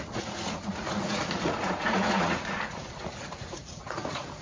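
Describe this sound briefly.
A woven sack rustling as it is lifted and tipped.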